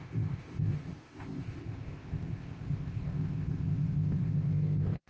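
A low, steady engine rumble that grows louder over the last few seconds and cuts off suddenly near the end.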